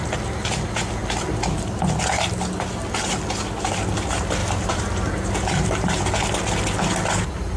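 Wire whisk stirring a thick oats and rava batter in a plastic bowl: faint, irregular clicks and scrapes of the wires against the bowl, stopping near the end.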